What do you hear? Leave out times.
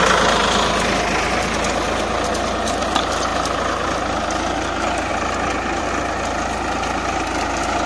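Farmtrac 45 tractor's diesel engine running steadily under load as it pulls a two-bottom mouldboard plough through the soil.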